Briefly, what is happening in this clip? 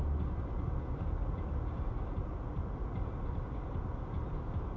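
Steady road noise inside a car cabin at highway speed: a low rumble of tyres on pavement and engine hum, with no change in level throughout.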